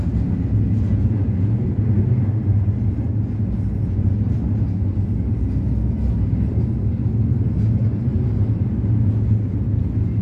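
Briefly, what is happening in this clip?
Tatra T4R tram running along the track, heard from inside the car: a steady low rumble of wheels on rails and running gear.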